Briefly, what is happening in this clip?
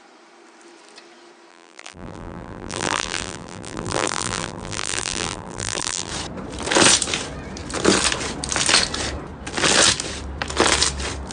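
Hands squeezing, pressing and stretching slime, in a run of short clips.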